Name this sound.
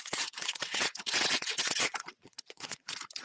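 card pack wrapper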